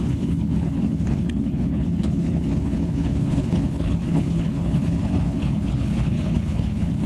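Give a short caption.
Modified 1998 Chevrolet Camaro Z28's LS1 V8 engine idling steadily.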